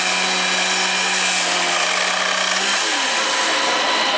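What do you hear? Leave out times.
Firefighters' powered rescue equipment running with a steady mechanical whine.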